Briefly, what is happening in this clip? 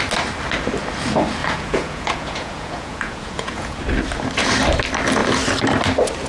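Scattered taps, knocks and rustling from hands working a felt-tip marker over paper and handling the camera.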